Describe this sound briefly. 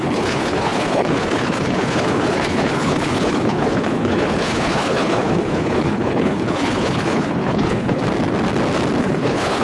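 Wind rushing over the microphone of a KTM RC motorcycle being ridden at speed: a loud, steady roar with short gusts of hiss, and the bike's running noise underneath.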